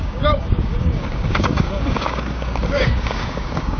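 Players' short shouts and calls across an open field, with a low wind rumble on the microphone and a few sharp clicks in the middle.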